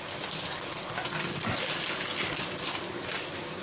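Baking paper rustling and crinkling under the hands as a bacon weave is rolled up in it, with scattered small clicks and no steady tone.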